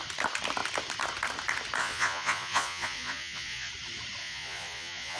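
Swimming-pool water just after a baptism by immersion: about a dozen sharp, evenly spaced slaps in the first three seconds, then a steady trickling hiss of water.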